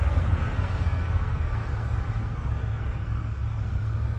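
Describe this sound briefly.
Triumph Tiger motorcycles' three-cylinder engines running at low speed as the bikes ride slowly.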